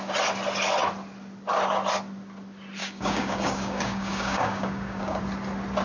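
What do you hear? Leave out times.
Disposable aluminium foil roasting pan crinkling and scraping as a whole roast turkey is handled and lifted out of it onto a wooden cutting board.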